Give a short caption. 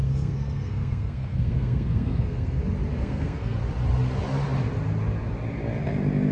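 Subway train running: a steady low rumble.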